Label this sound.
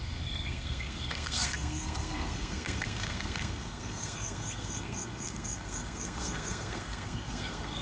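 insect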